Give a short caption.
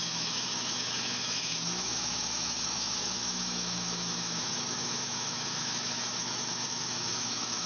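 Belt grinder running steadily, its abrasive belt grinding a small steel knife blade pressed against it.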